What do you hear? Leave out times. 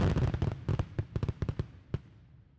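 Aerial fireworks display.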